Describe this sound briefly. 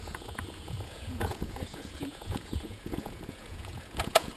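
Mountain bike rattling and knocking as it rides over a bumpy dirt forest trail.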